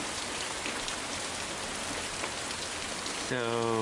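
Steady rain falling, an even hiss with scattered droplet patter. Near the end, a man's voice says a drawn-out "So".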